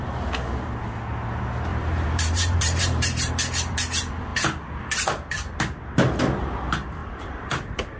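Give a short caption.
Heavy cleavers chopping goat meat and bone on wooden stump blocks: repeated sharp chops at an irregular pace, several at a time from more than one butcher.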